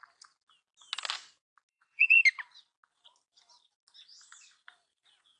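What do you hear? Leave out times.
Outdoor chirping: faint, scattered short high chirps.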